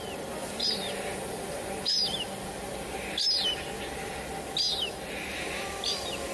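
Steady rainfall with a bird calling over it: five short, high chirps, each with a falling tail, about one every second and a quarter.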